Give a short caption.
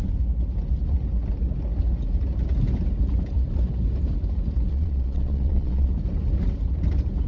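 Four-wheel-drive vehicle driving a rough dirt trail: a steady low engine and road rumble with scattered knocks and rattles.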